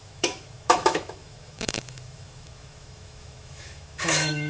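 A stainless steel bowl knocking against an aluminium steamer pot and its perforated tray as it is set inside: a few sharp metallic clinks in the first two seconds, one with a brief ring. A voice begins near the end.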